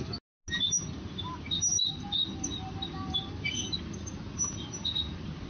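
Miniature ride-on train running along its track: a steady low rumble, with many short, high-pitched squeaks and chirps scattered irregularly over it, a few of them sharp and loud.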